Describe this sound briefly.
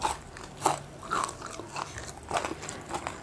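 A person biting and chewing crisp batter-fried chicken wings: irregular crunches and wet chewing sounds throughout.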